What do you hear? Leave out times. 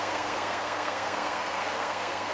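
Steady rush of water running into a koi pond, such as a waterfall or filter return, with a faint steady hum underneath.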